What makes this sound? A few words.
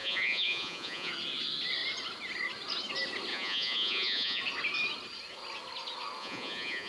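birds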